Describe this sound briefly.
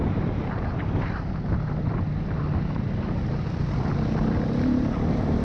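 Husqvarna FE 350 enduro motorcycle's single-cylinder four-stroke engine running along a dirt trail, heavily buffeted by wind on the microphone.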